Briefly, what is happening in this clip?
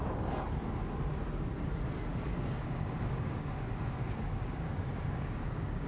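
Steady road and wind noise inside a moving car: a constant rushing hiss over a low rumble.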